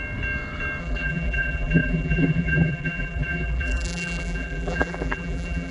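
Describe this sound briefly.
Railroad grade-crossing bell ringing steadily with evenly repeated strikes, over the low rumble of an approaching CN freight train.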